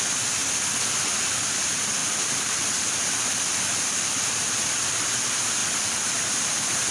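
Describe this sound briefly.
Steady rushing water, an unbroken hiss with no pauses or single events.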